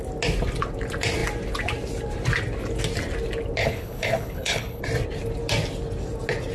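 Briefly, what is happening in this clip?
Wooden spatula stirring sliced chayote and bottle gourd in coconut milk in a metal wok, with wet squelching and irregular sharp clicks and knocks as the spatula hits the pan's side. A faint steady hum sits underneath.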